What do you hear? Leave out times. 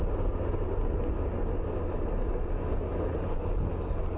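Steady wind rush and road noise from a Honda Gold Wing motorcycle cruising at road speed, with its engine humming underneath.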